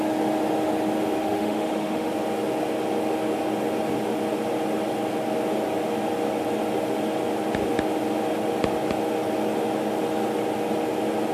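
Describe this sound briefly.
A steady mechanical hum, several fixed tones over an even hiss, unchanging throughout.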